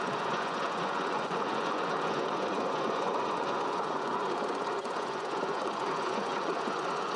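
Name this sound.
steam whistle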